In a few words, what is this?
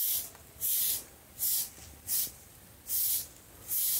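footsteps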